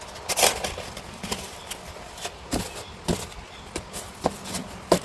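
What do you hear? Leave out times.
Flattened cardboard sheets being handled and laid on the ground: scattered soft rustles and irregular sharp taps.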